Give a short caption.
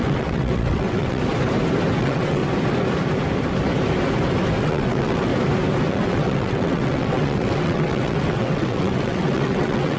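Heavy rain pouring steadily onto a veranda roof.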